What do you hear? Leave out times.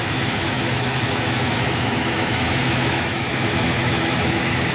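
ATR 72 twin turboprop engines running on the ground, both propellers turning, giving a steady pitched drone over a broad rushing noise that holds the same level throughout.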